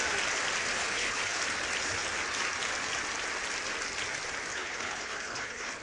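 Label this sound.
applause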